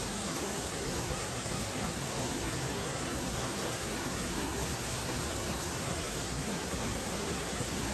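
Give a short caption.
Horsetail Falls plunging into its pool: a steady, unbroken rush of falling water.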